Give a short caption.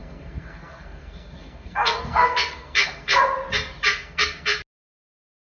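A dog barking in short yips.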